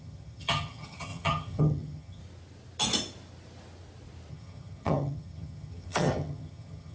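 Knocks and clinks of altar vessels and fittings being handled and set down after communion: about seven separate sharp sounds, a bright clink about two and a half seconds in and the loudest knock about five and a half seconds in.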